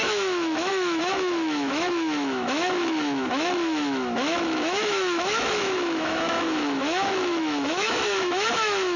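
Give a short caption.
Yamaha R6 inline-four engine being revved while the bike stands still.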